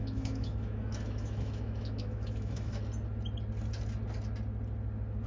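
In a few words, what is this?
bird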